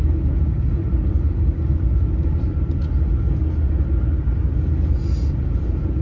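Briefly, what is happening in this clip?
Öresundståg electric train running at speed, heard from inside the carriage: a steady low rumble of wheels on rail.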